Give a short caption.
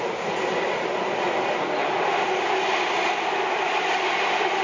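Inside a MARTA rapid-transit railcar running at speed.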